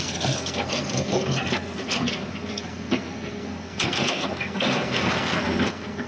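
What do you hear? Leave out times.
Diesel engines of a quarry dump truck and excavator running steadily.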